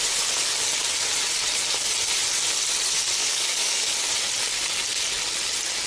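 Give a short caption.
Food frying in hot oil: a steady sizzle with a few faint pops.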